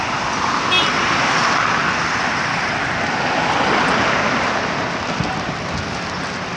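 City road traffic: cars and motorcycles passing, a steady rush of engines and tyres, with one vehicle passing close by about three and a half seconds in, its sound falling in pitch as it goes.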